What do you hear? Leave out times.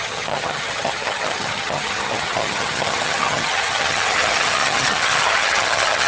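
Water from a stone fountain's seven spouts pouring and splashing into its basin.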